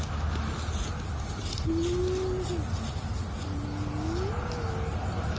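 A dove cooing: two long, low, pure notes, the first level then dropping, the second gliding upward about a second later.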